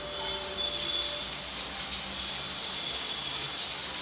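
Chopped onion sizzling in hot oil in a frying pan, a steady hiss that grows slightly louder as it fries.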